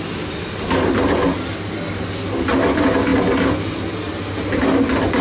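A plastic spatula stirring and scraping beef mince around a non-stick frying pan, knocking against the pan about half a second in and twice near the end.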